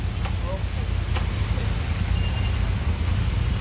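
Motorcycle engine idling steadily, a low continuous rumble, with a couple of faint clicks over it.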